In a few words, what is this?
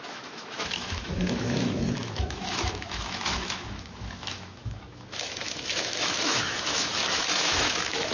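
wrapping paper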